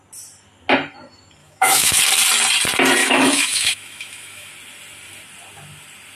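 A knock, then garlic cloves, shallots and green chillies hit hot oil in a frying pan and sizzle loudly for about two seconds, with a couple of knocks against the pan. The sizzle drops off suddenly to a faint steady frying hiss.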